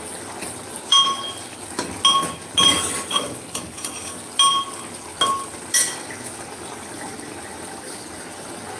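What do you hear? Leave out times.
A steel spoon striking a metal cooking pot as food is stirred.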